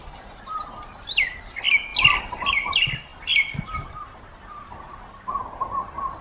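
Birds chirping: a quick run of about six sharp chirps, each sliding downward, about one and a half seconds in, over softer short calls repeating throughout. A few soft low thuds fall in the middle.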